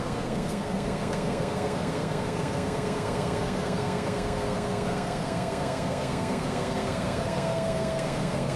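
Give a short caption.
Inside a 2018 Gillig CNG bus with a Cummins Westport L9N engine and an Allison B400R automatic transmission, driving: steady engine and road noise, with whining tones that glide up and down as it runs.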